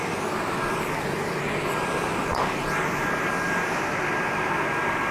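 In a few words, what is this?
air blower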